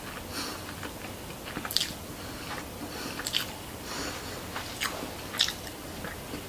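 A person chewing a mouthful of chu toro (medium-fatty tuna) sushi, with faint wet mouth clicks and lip smacks, a few of them sharper than the rest.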